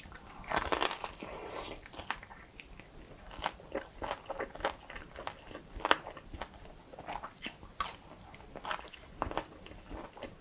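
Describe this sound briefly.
Close-miked eating: biting into and chewing pan-fried dumplings, crisp crunches and wet mouth sounds.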